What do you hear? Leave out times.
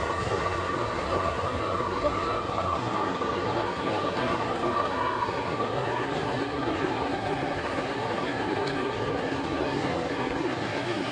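Diesel freight train passing close by.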